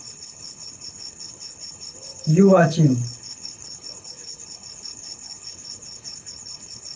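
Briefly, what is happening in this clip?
A continuous high-pitched trill of rapid, even pulses.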